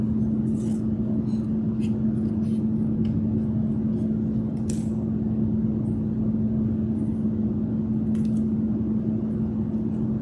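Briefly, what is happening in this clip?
Scissors snipping through black cardstock in short, irregular snips, over a steady low hum.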